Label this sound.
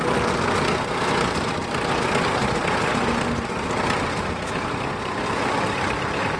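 tractor engine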